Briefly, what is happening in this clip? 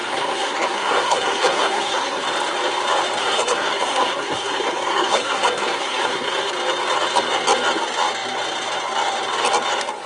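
Cement mixer turning a wire-mesh compost screening drum: a steady motor hum under a continuous rattle and clatter of compost debris tumbling in the drum.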